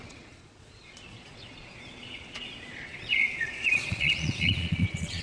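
Rustling and footsteps in dry fallen leaves from about three and a half seconds in, over faint, repeated high chirps of birds.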